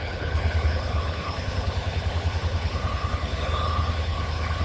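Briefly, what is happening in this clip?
Class 66 diesel locomotive's EMD two-stroke V12 engine running under load as the locomotive creeps along, with a deep rumble.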